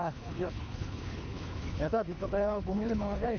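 A person's voice in two short phrases, the first at the start and the second, longer and drawn out, in the second half, over low background noise.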